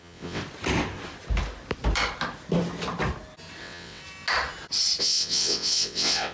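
Hard plastic sport-stacking cups knocking as they are set down and stacked on a bathroom counter: a few separate knocks, then a quick run of scratchy clatter, about four strokes a second, near the end.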